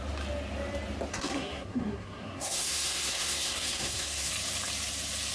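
Chopped onions dropped into hot oil with whole spices in a kadhai: the oil starts sizzling suddenly about two and a half seconds in and keeps up a steady hiss.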